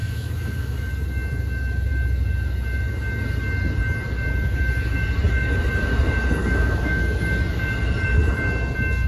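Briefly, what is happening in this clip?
Railroad crossing bells ringing rapidly and steadily while bi-level passenger cars rumble past on the rails and fade away.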